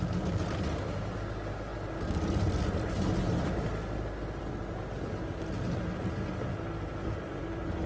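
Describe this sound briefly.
Carlton tracked stump grinder running steadily at working speed while its cutter wheel grinds into a stump.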